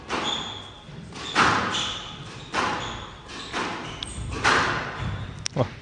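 Squash rally: the ball cracking off racquets and thudding against the walls about once a second, one sharp crack about five and a half seconds in, with short high squeaks of court shoes on the floor between strokes.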